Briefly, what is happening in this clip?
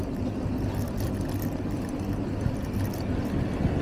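City street noise heard from a moving bicycle: a steady low rumble of traffic and rolling, with a few light clicks.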